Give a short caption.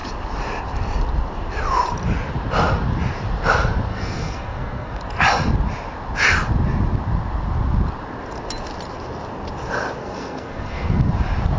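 Wind buffeting a head-mounted camera's microphone, under a climber's breathing.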